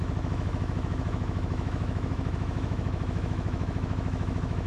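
Small boat's motor running steadily at an even speed, with a fast, regular low pulse.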